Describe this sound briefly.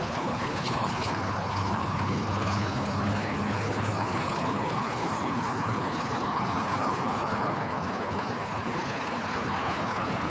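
Steady road traffic: cars and other vehicles driving past on a busy city boulevard, heard as a continuous wash of engine and road noise.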